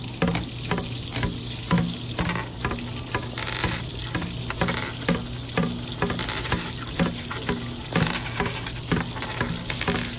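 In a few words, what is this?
water tap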